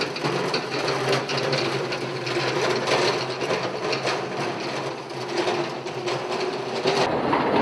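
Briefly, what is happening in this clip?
Mine cars rolling on narrow-gauge rails: a dense, steady metallic rattling and clatter of wheels on track.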